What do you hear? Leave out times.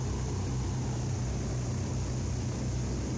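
Rolls-Royce Merlin V12 engines of an Avro Lancaster bomber running steadily during a ground run-up, a loud, unbroken propeller and engine drone.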